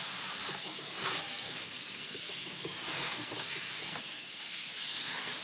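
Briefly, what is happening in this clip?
Tap water running in a steady stream onto fresh spinach leaves in a stainless steel sink.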